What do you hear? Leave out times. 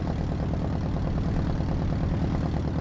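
Rutan Long-EZ's pusher-propeller piston engine starting.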